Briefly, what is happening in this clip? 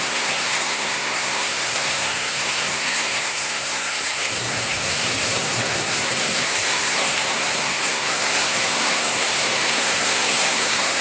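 Heavy, steady hurricane downpour hissing on the ground and foliage.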